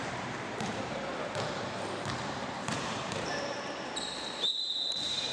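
A basketball dribbled on a gym floor, bouncing about every three-quarters of a second. About four seconds in, a referee blows a long whistle blast to stop play.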